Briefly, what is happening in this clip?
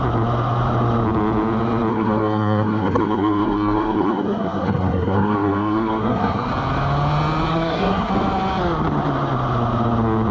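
A Vortex ROK GP 125cc two-stroke kart engine at racing speed, heard from on board the kart. Its pitch climbs to a high rev and falls back several times as the kart accelerates out of corners and lifts off into them.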